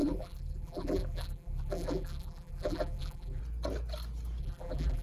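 Engine coolant gurgling and bubbling up through a filler funnel in short pulses about once a second, as the upper radiator hose is squeezed by hand to push trapped air out of a Duramax L5P's cooling system (burping the system).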